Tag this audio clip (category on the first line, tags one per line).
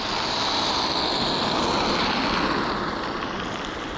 Sound effects > Vehicles
car
automobile
vehicle